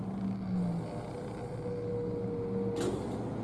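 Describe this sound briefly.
Motor vehicle approaching on the street, its engine hum growing steadily louder.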